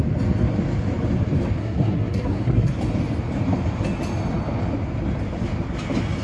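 Freight train of two-bay covered hopper cars rolling slowly past: a steady noise of steel wheels on the rails.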